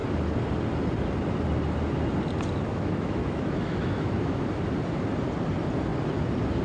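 Steady rushing of long breaths blown into a smouldering bundle of bamboo shavings, coaxing a char-cord ember to flame. A single click about two seconds in.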